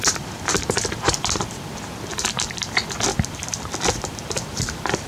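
Plastic shrink-wrap on a DVD box crinkling and tearing as it is picked open along the spine: a quick, uneven run of sharp crackles, the loudest about a quarter second in.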